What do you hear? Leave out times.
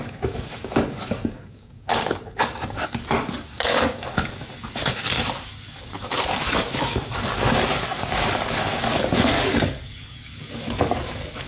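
Unboxing handling noise: a cardboard box and its plastic packaging being pulled open, with irregular crinkling, tearing and rustling and a few light knocks.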